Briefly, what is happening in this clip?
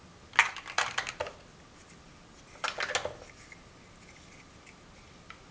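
Large plastic Mega Bloks First Builders blocks clacking together as they are handled and snapped onto the build.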